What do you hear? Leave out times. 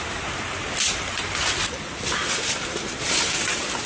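Open wood fire of dry sticks crackling.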